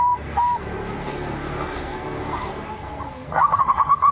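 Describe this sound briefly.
Young zebra dove (perkutut) cooing in rapid runs of short staccato notes.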